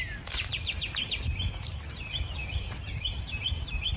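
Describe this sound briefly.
Songbirds chirping in the background.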